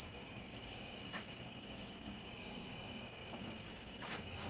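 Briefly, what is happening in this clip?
Night insects singing: one high, steady pulsing trill runs on throughout.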